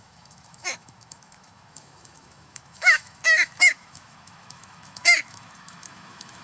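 Northwestern crows calling: five short, harsh, nasal caws, a weaker one about half a second in, then three quick loud ones close together and a last one about a second and a half later. Faint light ticking of beaks pecking sunflower seeds on the path runs underneath.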